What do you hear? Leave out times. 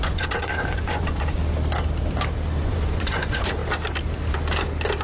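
Flatbed tow truck's engine idling with a steady low hum, under irregular metallic clicks and clanks of a ratchet tie-down strap and its hooks being fastened and tightened around a car's wheel on the steel deck.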